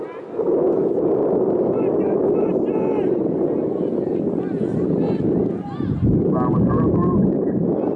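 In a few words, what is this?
crowd chatter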